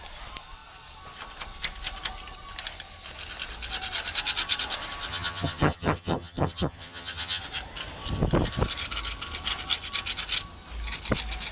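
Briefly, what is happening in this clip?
A hand scraper worked back and forth along the bars of an iron railing, scraping off rust in quick, rough, uneven strokes. A few louder knocks come in among the strokes.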